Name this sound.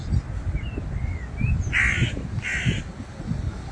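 crow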